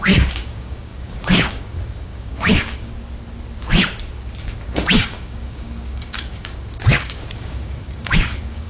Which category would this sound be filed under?
Sound effects > Natural elements and explosions